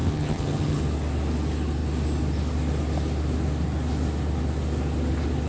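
Steady low hum of an engine running at a constant speed.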